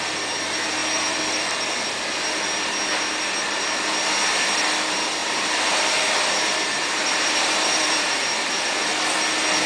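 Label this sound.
air noise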